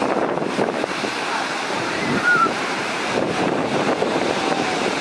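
Ocean surf washing in a steady, continuous rush.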